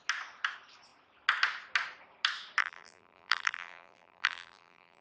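Chalk writing on a chalkboard: about ten short, sharp taps and scratches at an uneven pace as a word is written in cursive.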